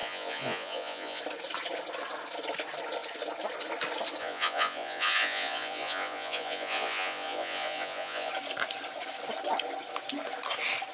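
Water running or splashing steadily, with a few sharp clinks or knocks, the loudest a little past halfway.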